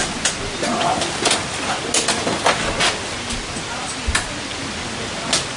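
Scattered clicks and knocks from hands working on a wagon-wheel chandelier's chain, metal fittings and glass jars: one sharp knock at the start, then a handful of short, light clicks over the next few seconds.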